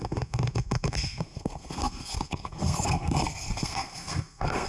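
Handling noise from a hand-held camera being gripped and carried: fingers rubbing and knocking on the body next to the microphone, an irregular string of clicks, rustles and rumble. It ends with a sharp knock near the end as the camera is set down.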